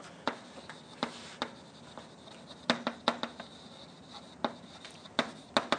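Chalk writing on a blackboard: an irregular string of sharp taps and short scrapes as the letters are formed.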